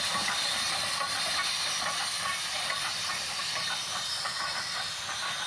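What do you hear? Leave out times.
A train going by, with a steady hissing noise over the rail sounds.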